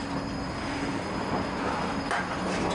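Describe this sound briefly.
Low-floor Škoda tram rolling slowly past close by over a track crossover. Its wheels knock sharply over the points now and then.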